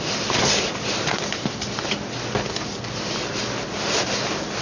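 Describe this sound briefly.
A cat scrabbling and shifting about on a smooth fabric floor, making crackly rustles and scrapes.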